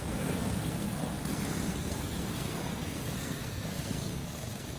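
A pack of racing go-kart engines running together as the field passes close by inside a large indoor arena. The sound eases a little near the end as the karts move away.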